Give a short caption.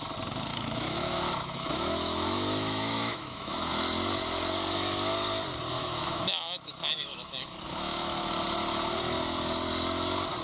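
Dirt bike engine being ridden along a trail, its pitch rising and falling with the throttle.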